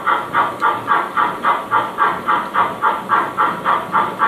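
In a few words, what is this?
model steam locomotive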